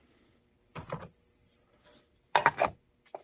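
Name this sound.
handled parts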